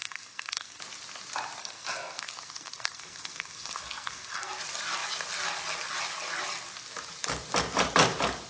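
Ground and whole spices sizzling as they hit hot desi ghee in a wok, frying a tadka, while a wooden spatula stirs them around; a burst of louder scrapes and knocks of the spatula against the pan comes near the end.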